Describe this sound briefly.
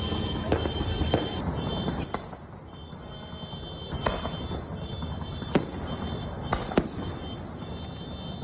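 Fireworks going off.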